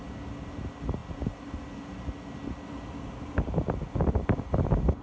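1962 RCA Whirlpool 8500 BTU window air conditioner running on cool, a steady hum from its fan and compressor. From about three and a half to five seconds in, cold air from the vent buffets the microphone in a run of loud rumbling bumps.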